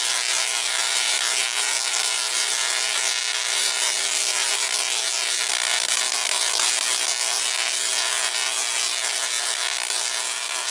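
Tesla coil firing continuously, its sparks arcing into the air with a harsh, steady buzz that fades away near the end.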